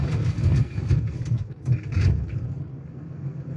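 Low rumble inside the cab of a 2022 Chevrolet Silverado ZR2 with its 6.2-litre V8, creeping down a gravel slope in four-wheel-drive low with hill descent control holding the speed. Scattered short crackles over the steady rumble.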